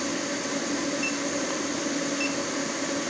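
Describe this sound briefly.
Induction forge running while it heats a 1-inch round bar.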